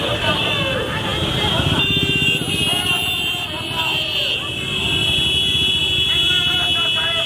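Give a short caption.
Many motorcycles riding past in a procession: engines running, horns sounding almost without a break, and a crowd of people shouting.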